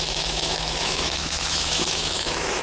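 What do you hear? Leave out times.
Seasoned perch fillets frying in a hot pan of butter over campfire coals: a steady hissing sizzle with many small crackles.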